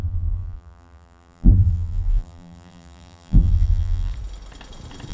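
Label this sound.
music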